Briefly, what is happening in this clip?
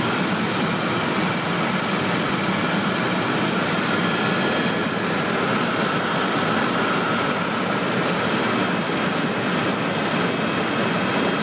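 Tour helicopter in flight, heard from inside the cabin: a loud, steady drone of engine and rotor noise with a faint steady whine above it.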